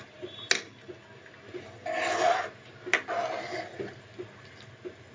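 A spoon stirring gravy in a steel kadhai, scraping along the pan with a few sharp clinks against the metal; the longest scrape comes about two seconds in.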